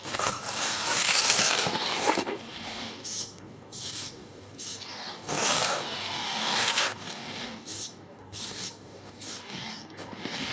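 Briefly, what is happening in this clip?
A small hobby robot's geared DC motors drive it in stop-start bursts across a tiled floor, with scraping and rubbing from the chassis and wheels.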